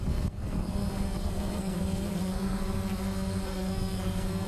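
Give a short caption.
DJI Phantom quadcopter's motors and propellers running, heard from the GoPro mounted on it: a steady hum whose pitch wavers slightly as the throttle changes.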